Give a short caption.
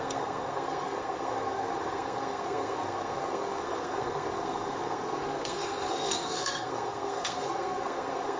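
Water boiling steadily in a stainless steel pot.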